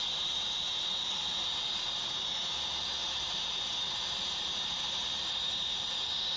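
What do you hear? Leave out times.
Brazing torch flame running, a loud steady hiss with a high whistling tone, heating the copper joint as a replacement expansion valve is brazed into the liquid line.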